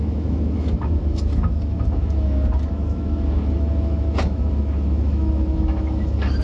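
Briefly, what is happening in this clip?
Kobelco SK135SR excavator running steadily under load, heard from inside the cab as it digs and dumps pond silt, with occasional knocks from the machine at work.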